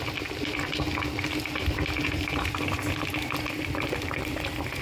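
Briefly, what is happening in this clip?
Pot of meat stock in a thick palm-oil broth bubbling at a boil, a dense steady patter of small pops, with a steady low hum under it.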